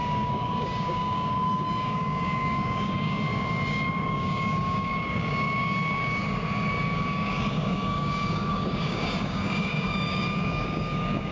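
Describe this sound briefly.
MiG-15 UTI's centrifugal-flow jet engine running on the ground, with a whine rising slowly and steadily in pitch as the engine spools up, over a steady rumble.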